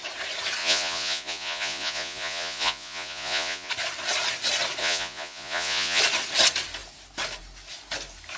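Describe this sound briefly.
Hands mixing flour and milk into a dough in a plastic bowl: a run of soft, irregular rubbing and scraping strokes as the flour is worked in against the bowl.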